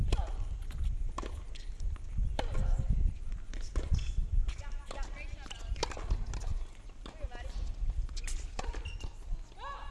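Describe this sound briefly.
Wind rumbling on the microphone.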